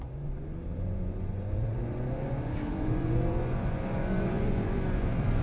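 2020 Nissan Sentra's 2.0-litre inline-four with CVT accelerating, heard from inside the cabin: an engine drone that climbs gradually in pitch and loudness, with road noise underneath.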